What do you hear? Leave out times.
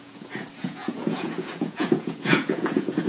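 A schnauzer and an Italian greyhound play-wrestling, making dog sounds in quick, irregular bursts with a few sharp knocks.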